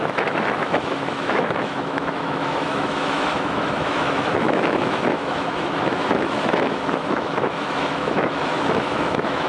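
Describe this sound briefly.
Wind buffeting the microphone on the open deck of a ferry under way. Beneath it run the boat's steady engine hum and the rush of water.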